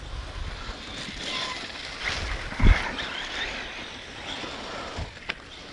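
Losi Tenacity T 4WD brushless RC truggy driving over grass: electric motor and drivetrain whine rising and falling with the throttle, with a thump about two and a half seconds in and a sharp click near the end.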